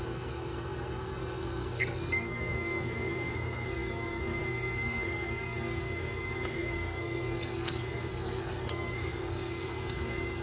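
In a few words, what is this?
multimeter beep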